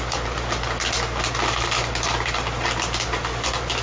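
Plastic snack bag being handled: irregular crinkles and sharp little clicks, several a second.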